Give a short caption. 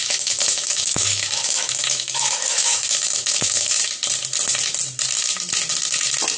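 Hot oil sizzling in a stainless-steel pressure cooker as mustard seeds splutter in it.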